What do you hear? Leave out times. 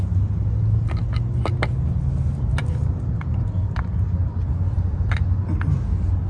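Scattered light clicks and taps of metal and hard plastic as a short-shifter lever and its parts are handled and fitted back into a black plastic shifter housing, over a steady low hum.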